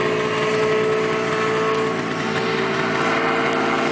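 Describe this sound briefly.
Dominator gyroplane's Rotax engine and pusher propeller running steadily during a fly-by.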